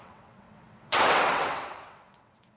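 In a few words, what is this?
pistol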